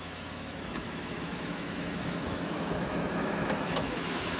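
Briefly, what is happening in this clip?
Ford 6.7 L Power Stroke V8 turbodiesel idling steadily with the PTO engaged.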